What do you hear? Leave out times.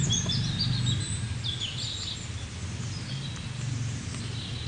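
Small birds chirping and twittering, many short high calls, over a low steady rumble of background noise that slowly fades.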